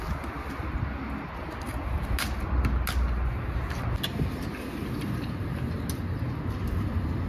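Spade and hoe digging into garden soil: scraping and crunching of the blades in the earth, with a few sharp clicks about two, two and a half and three and a half seconds in.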